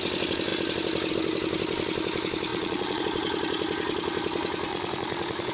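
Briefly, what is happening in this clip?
Single-cylinder diesel generator set started by hand crank: slow, separate firing beats quicken as the engine catches and runs up to speed.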